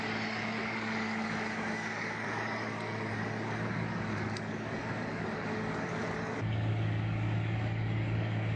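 John Deere tracked sugarcane harvester working in the field: a steady diesel engine hum over a wide wash of machinery noise. The low hum grows stronger about six seconds in.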